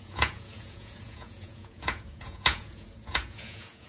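Kitchen cooking sounds: four sharp clacks of utensils spread through the few seconds, over a steady low hum and a faint hiss.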